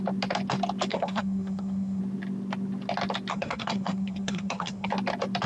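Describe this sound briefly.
Typing on a computer keyboard: quick runs of keystrokes broken by short pauses, over a faint steady hum.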